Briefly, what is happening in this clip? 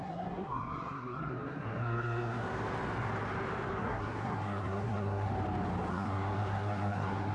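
Fire truck siren sounding a wail.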